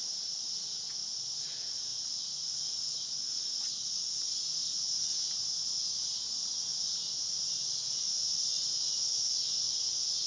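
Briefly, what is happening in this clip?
Steady chorus of insects chirring at a high pitch.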